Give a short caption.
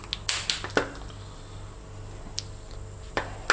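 Clear plastic blister pack crackling and clicking as a two-part glue syringe is pried out of it.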